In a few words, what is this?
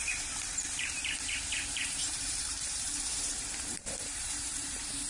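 frying food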